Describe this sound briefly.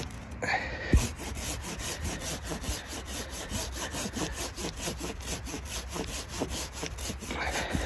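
Wood being sawn by hand with a saw, a steady run of back-and-forth strokes.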